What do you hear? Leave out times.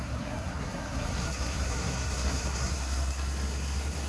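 International DT466E turbo-diesel inline-six of a 2004 Blue Bird 3800 school bus, with its Allison MD3060 automatic, running under way as heard inside the cabin: a steady low drone whose note changes a few times.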